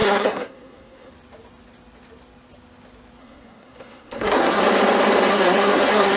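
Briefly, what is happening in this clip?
Domestic electric sewing machine stitching a hem in four runs.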